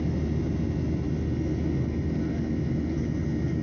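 Cabin noise of a Boeing 737-800 in flight: its CFM56-7B turbofan engines running and air rushing past the fuselage, a steady deep rumble with a faint thin whine held on one note.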